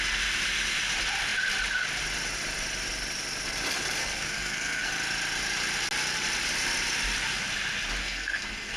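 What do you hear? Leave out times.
Go-kart engine running under load from the driver's seat, its revs rising and falling in long swells as it accelerates and backs off through the corners, with a steady low rumble underneath.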